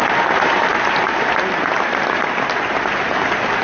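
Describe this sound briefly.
Arena crowd applauding.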